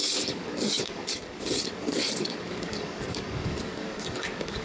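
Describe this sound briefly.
Close-miked eating of spicy mixed instant noodles.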